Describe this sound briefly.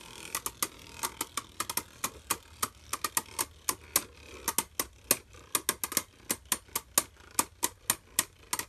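Beyblade spinning tops in a plastic stadium.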